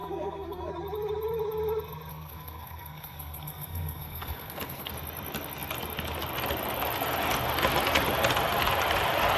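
Roco model train of SBB EW IV coaches rolling along the track. Its rolling noise grows steadily louder as the coaches pass close by, with light clicking running through it.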